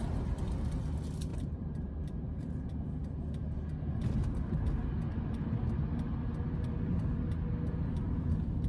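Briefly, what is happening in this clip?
Road and engine noise inside a car cruising on a highway: a steady low rumble.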